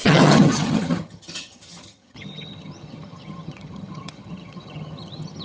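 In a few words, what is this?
crash, birds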